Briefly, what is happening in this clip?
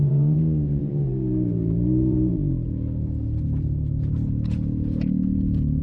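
Side-by-side UTV engine revving up and down in repeated swells as it climbs a rocky trail obstacle.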